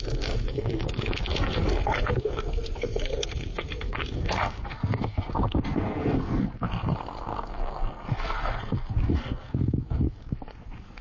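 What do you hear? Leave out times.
Water gurgling and sloshing around an action camera at and just under the surface, with a low rumble and many scattered clicks and knocks.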